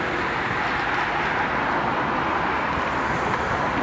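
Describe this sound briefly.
Steady road traffic noise, with a few short sharp knocks.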